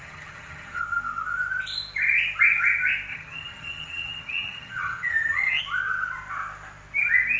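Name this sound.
bird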